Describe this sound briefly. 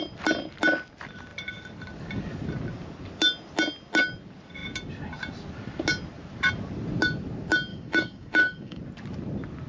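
Hammer driving a punch against a wheel bearing's outer race (cup) to tap it out of a caravan's brake drum hub: sharp, ringing metallic blows in clusters of three to six, with short pauses between clusters.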